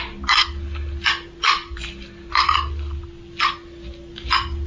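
Metal spoon clicking and scraping against a glass bowl as rice noodles are tossed and mixed: light, irregular clinks, about two a second.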